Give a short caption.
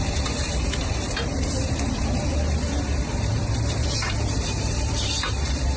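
Tteokgalbi patty, sausage and egg sizzling on a flat-top steel griddle while a metal spatula and tongs scrape and clack against the plate.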